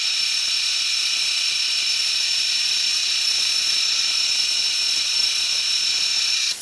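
Milling machine spindle running at speed with a drill chucked, a steady high whine over a hiss. It stops suddenly about six and a half seconds in.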